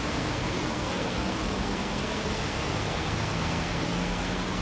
Soundscapes > Urban
traffic hum on a wet and rainy crossing B
Traffic hum at a crossroad night, with wet asphalt and some rain. The wet floor adds noise to the soundscape. Recorded with Zoom H2.